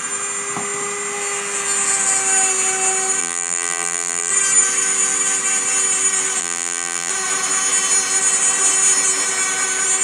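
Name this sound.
rotary tool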